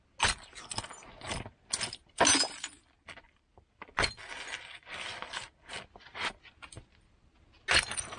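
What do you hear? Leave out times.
Hammerstone striking a flint axe blank in direct percussion.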